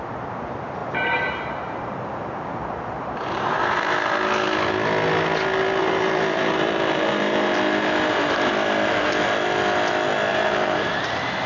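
A motor engine running close by, swelling in about three and a half seconds in and fading out near the end, with a brief high beep or chirp before it.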